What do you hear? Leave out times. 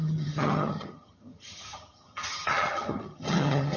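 A metal lid and spoon clatter and scrape against a large aluminium cooking pot.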